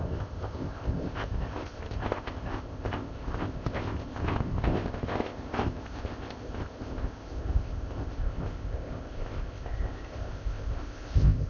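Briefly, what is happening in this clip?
Wind buffeting the camera microphone, a steady low rumble.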